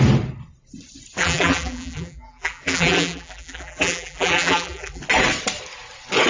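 Packing tape being pulled off its roll in short rasping bursts, about one a second, and pressed onto a brown-paper parcel.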